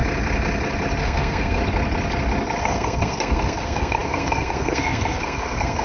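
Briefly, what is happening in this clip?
A moored vessel's diesel engine idling steadily, a continuous hum with a steady pitched whine over an uneven low rumble.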